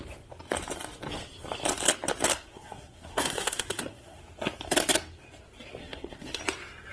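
Full paper vacuum cleaner bag crinkling and tearing in repeated bursts as a gloved hand rips it open and pulls out the packed dry soil and lint.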